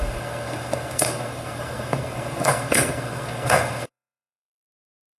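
A few light plastic clicks, four in all, over a faint hiss as resin keycaps and the 3D-printed macropad are handled. The sound cuts off into dead silence about four seconds in.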